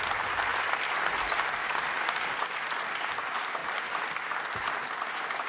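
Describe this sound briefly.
Audience applauding after a live jazz set.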